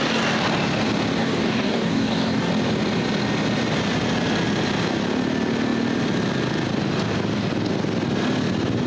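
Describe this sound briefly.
Motorcycle engine running under way.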